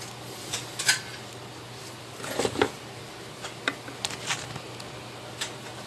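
Scattered clicks and light knocks as a leather-wrapped steering wheel with a bare metal hub frame is handled and turned, the busiest clatter about two and a half seconds in, over a steady low hum.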